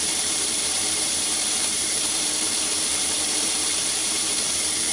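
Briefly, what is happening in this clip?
Myford lathe starting up and running while a 10 mm twist drill is fed from the tailstock into the spinning workpiece, drilling to depth.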